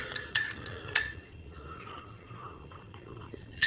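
Metal spoon clinking against a ceramic coffee mug as the coffee is stirred: a quick run of ringing clinks in the first second or so. More clinks come near the end.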